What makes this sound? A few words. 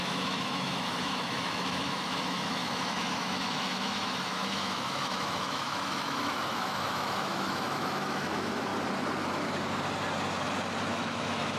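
truck engine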